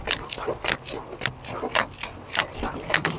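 Soaked battle ropes slapping the wet driveway in a steady rhythm, about two sharp slaps a second.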